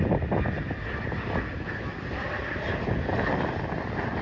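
Jet engines of a departing Southwest Airlines Boeing 737 climbing out: a steady rumble with a steady high whine over it.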